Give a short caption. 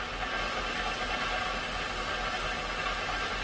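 Lapidary polishing machine running steadily: a continuous whir and hum from its motor and spinning lap plate.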